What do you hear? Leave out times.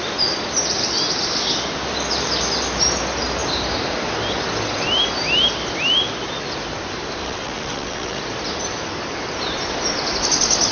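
Songbirds singing and chirping over a faint steady outdoor rush: many short, high, arched notes in quick series.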